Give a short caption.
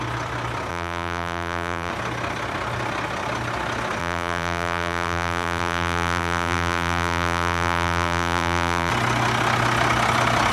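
1997 Freightliner FL80 truck engine idling steadily with a low, even hum.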